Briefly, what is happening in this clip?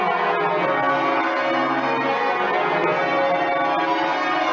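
A ring of church bells change ringing.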